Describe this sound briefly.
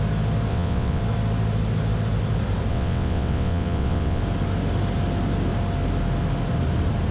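Single-engine Pitts S-1S biplane on final approach and landing: the engine's low, steady drone under a constant rush of air noise.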